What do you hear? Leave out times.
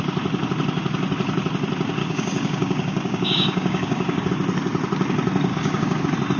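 Engine of construction machinery running steadily with an even low hum.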